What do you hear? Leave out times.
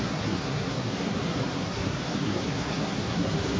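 Steady, even rush of water noise from sea surf and light rain falling on a pool, with no single sound standing out.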